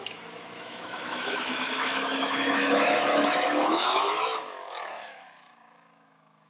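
Matte blue 2009 Mercedes-Benz C63 AMG with a full Innotech Performance Exhaust driving past. Its V8 grows louder as it approaches, drops in pitch as it goes by about four seconds in, then fades away.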